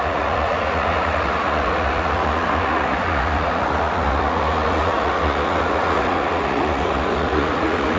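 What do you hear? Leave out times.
Lockheed C-130 Hercules' four turboprop engines running as the aircraft taxis.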